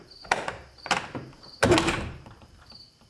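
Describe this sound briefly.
Intermittent knocks and clunks of hand work on plywood doors and their wooden frame.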